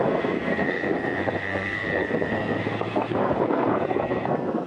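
Bus running along a rough road, heard from inside: engine hum with road and wind noise, and a steady high whine that stops near the end.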